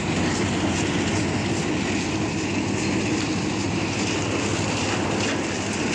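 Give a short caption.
SIP corn picker driven by a Same tractor, running at work through standing maize: a steady, loud mechanical clatter of the picker together with the tractor engine.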